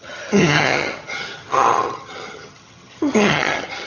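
A person's forceful grunting exhales of effort, three of them a little over a second apart, each dropping in pitch, in time with the reps of a set of bicep curls.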